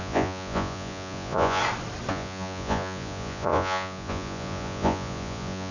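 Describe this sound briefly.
Short, sharp knocks on a wooden board as bread dough is divided into pieces: about ten in all.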